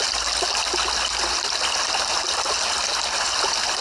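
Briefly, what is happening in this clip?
Steady soft rain: an even hiss of many fine drops that does not change.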